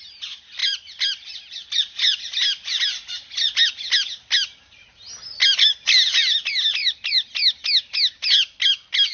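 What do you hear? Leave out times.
Rose-ringed parakeets (Indian ringnecks) squawking in rapid, high-pitched runs of short calls.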